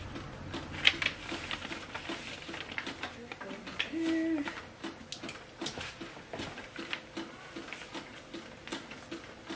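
Sheets of paper being handled and smoothed by hand: rustling with many small clicks and taps, irregular throughout.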